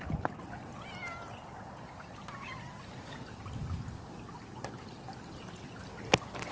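A cat meowing a few short times over the faint trickle of running floodwater, with a sharp knock near the end.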